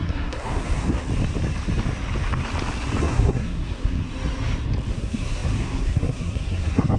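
Wind buffeting the microphone of a mountain bike rider at speed, over the tyres rolling on a dirt trail, with scattered knocks as the bike goes over bumps.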